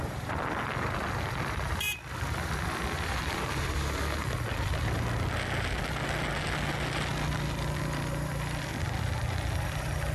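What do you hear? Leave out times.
Suzuki GS150 motorcycle's single-cylinder four-stroke engine running steadily on the move, under an even hiss of wind and road noise.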